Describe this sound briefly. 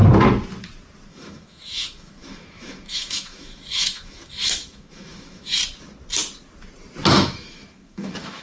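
A roll of glass-fibre tape knocking on the plywood floor of a boat hull.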